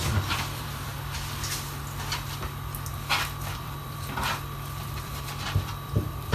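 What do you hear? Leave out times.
Thin brick pastry sheets (feuilles de brick) crackling and rustling as hands fold and roll them around a filling, a few short crinkles and soft taps scattered through, over a steady low hum.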